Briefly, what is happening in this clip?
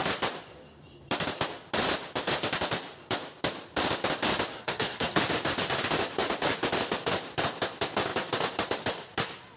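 A 500-round firecracker string going off.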